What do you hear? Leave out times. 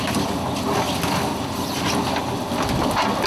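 Spencer Carter net hauler running, drawing a wreck net laden with fish over its drum.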